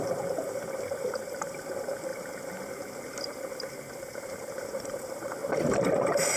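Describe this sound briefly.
Scuba diver's open-circuit regulator venting exhaled breath as bubble bursts, heard underwater.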